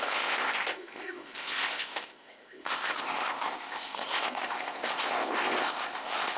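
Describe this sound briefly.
Plastic packing wrap crinkling and crumpling as it is handled, in two long spells.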